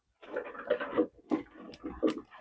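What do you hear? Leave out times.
Dry grass and twigs rustling and crackling as they are pushed into a small open wood fire and catch, in uneven bursts of sharp ticks with short silent pauses between.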